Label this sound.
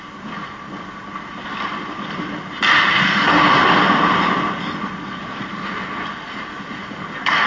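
ice skates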